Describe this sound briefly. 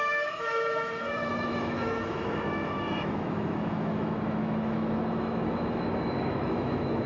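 Fire engines' two-tone sirens alternating between a high and a low note.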